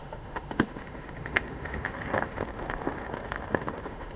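Mountain bike rolling slowly over a loose, stony dirt trail: tyres crunching on gravel, with scattered irregular clicks and ticks.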